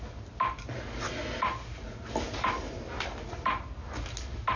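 A series of short sharp clicks or taps, the loudest about once a second, with fainter ones in between.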